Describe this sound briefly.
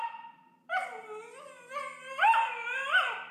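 Young Tibetan terrier puppy whining and howling in long, wavering cries that rise and fall in pitch, in several bouts, a puppy complaining.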